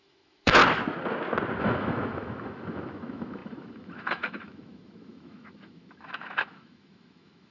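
A single 12-gauge Remington 870 shotgun blast firing 00 buckshot, under half a second in, followed by a long echo that trails off over several seconds. A few fainter sharp cracks come about three and a half and six seconds in.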